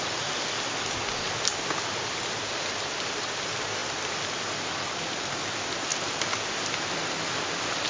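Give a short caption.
Steady even hiss of a pack of mountain-bike tyres rolling on a paved road, with a few faint clicks.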